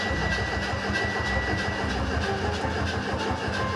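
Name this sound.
car engine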